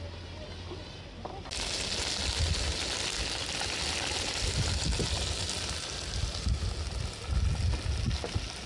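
Meat frying in a pan on a two-burner camp stove, a steady sizzle that starts suddenly about one and a half seconds in and slowly fades, with occasional low thumps underneath.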